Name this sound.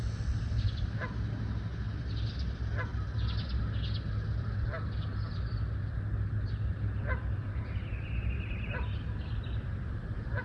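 waterfowl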